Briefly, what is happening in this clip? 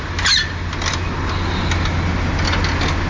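Semi-trailer landing gear being hand-cranked to set the trailer's height for coupling, with scattered metallic clicks and clinks from the crank. A truck engine idles with a steady hum underneath.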